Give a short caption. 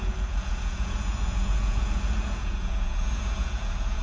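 Semi-truck diesel engine running at low revs as the tractor backs a trailer, with a deep steady rumble.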